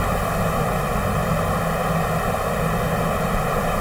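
A pause in speech with only a steady hiss and a faint hum of background room and recording noise.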